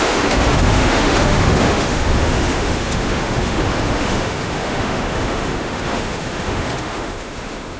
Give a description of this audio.
Le vent fort fait grincer la haie d'arbuste, des rafales sur l'herbe du jardin. The strong wind creaks the shrub hedge, bursts on the grass of the garden. April 2019. /Zoom h5 internal xy mic